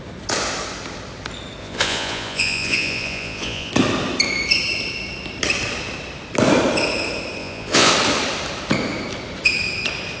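Badminton rally: a dozen or so sharp racket strikes on the shuttlecock, irregularly spaced and echoing in a large hall, the loudest about six and a half seconds in, with brief high squeaks of court shoes on the floor between them.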